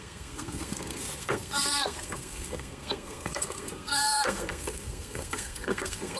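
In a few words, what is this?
goat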